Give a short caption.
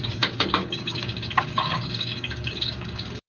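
Chopped garlic sizzling in hot cooking oil in a steel wok: a dense crackle full of small pops, broken by two brief gaps of silence.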